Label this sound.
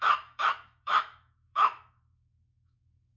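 dog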